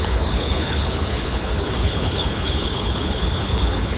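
Steady low background rumble and hiss, with a few faint short high chirps.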